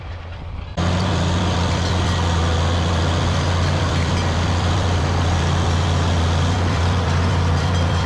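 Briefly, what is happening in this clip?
John Deere 6830 tractor's six-cylinder diesel engine running steadily close by as it pulls a four-furrow reversible plough.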